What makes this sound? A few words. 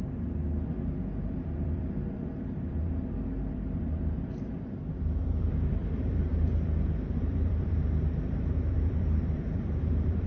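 engine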